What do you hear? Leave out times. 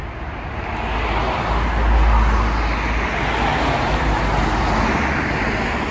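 Road traffic: a car going past.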